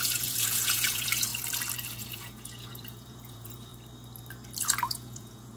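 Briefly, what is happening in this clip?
Water pouring and splashing into a stainless steel pot coated with hardened sugar syrup, over a steady low hum.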